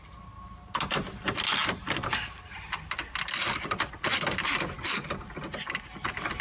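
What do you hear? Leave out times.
Cordless power drill-driver backing screws out of truck dash trim.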